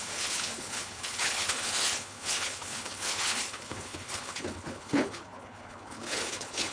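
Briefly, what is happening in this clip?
Carbonara cream sauce with bacon and onion simmering in a frying pan.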